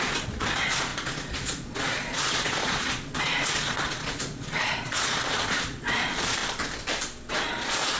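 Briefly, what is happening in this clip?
A person exercising hard: irregular breaths mixed with short taps and scuffs of bare feet on foam floor mats, in a small room.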